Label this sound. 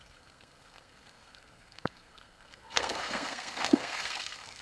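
handling noise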